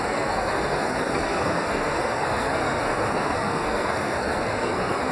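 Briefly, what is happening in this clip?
CNC wood lathe cutting a spinning wooden blank.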